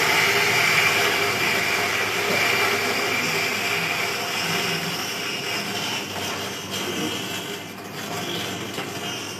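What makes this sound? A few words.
coffee grinder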